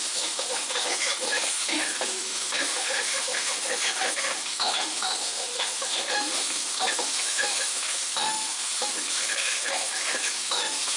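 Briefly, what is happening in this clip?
Eggs and diced chicken nuggets sizzling in oil in a steel wok, with a metal spatula scraping and tapping against the wok as the eggs are broken up and scrambled.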